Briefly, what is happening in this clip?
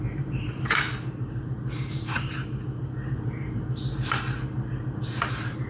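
Kitchen knife chopping a tomato on a wooden cutting board.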